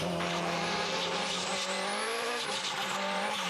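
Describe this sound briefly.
Race cars climbing a dirt hillclimb road one after another, engines revving hard and changing pitch again and again as they shift gears.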